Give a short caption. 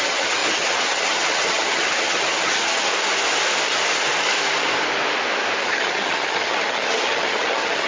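Steady hiss of blown air carrying test smoke out from under a race car's nose during a smoke test.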